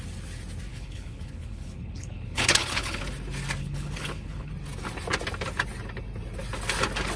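Paper takeout bag rustling and crinkling as a clamshell food container is lifted out of it, starting about two and a half seconds in, over a steady low hum in a car's cabin.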